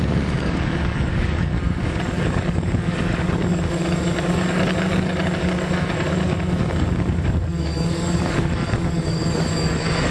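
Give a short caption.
Quadcopter's electric motors and propellers buzzing in flight, heard close through its onboard camera.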